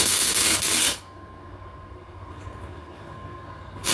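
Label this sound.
welder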